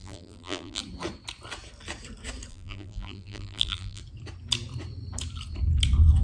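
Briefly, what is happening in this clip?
Close-up chewing of spicy noodles and sausage, with many sharp clicks of a fork against the plate.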